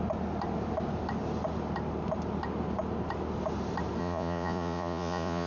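Hazard-light flasher relay of a 1999 Mercedes-Benz ML320 ticking steadily, about three clicks a second, over the low hum of the idling engine.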